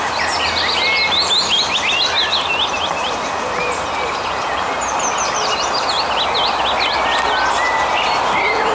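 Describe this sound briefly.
Wild birds singing and chirping throughout, a chorus of several birds, over a steady background hiss.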